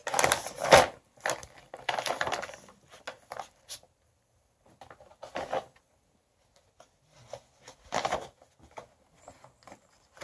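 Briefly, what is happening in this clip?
Plastic Whimzees dog-treat bag crinkling and rustling in irregular bursts as a small dog noses and paws at it, trying to get it open.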